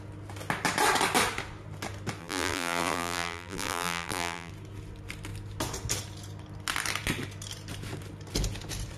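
Clear packing tape pulled off its roll in about half a dozen noisy pulls, the longest nearly a second around the middle, and pressed onto bubble wrap, which crinkles under the hands.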